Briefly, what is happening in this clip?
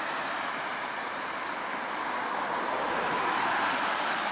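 Road vehicles passing, a rushing noise that swells and fades several times.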